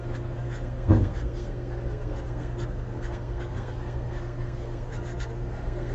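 Marker pen writing on paper: faint, scattered scratching strokes as words are written, over a steady low electrical hum. A brief soft low thud comes a little under a second in.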